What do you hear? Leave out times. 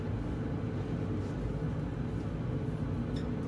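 Steady drone of a commercial kitchen's gas range and exhaust ventilation, with a constant hum and a few faint clicks.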